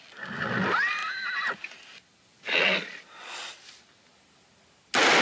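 A horse snorting and giving short whinnying cries, then a very loud pistol shot near the end.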